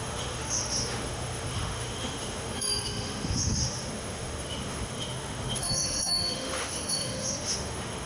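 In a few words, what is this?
birds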